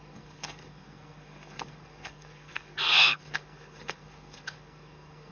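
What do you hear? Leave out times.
Eurasian eagle-owl chicks giving hissing begging calls.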